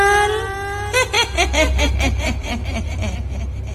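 An old woman's ghostly voice holds one long wailing note that rises slightly, then about half a second in breaks into a rapid cackling laugh that sinks in pitch. A steady low rumble runs underneath.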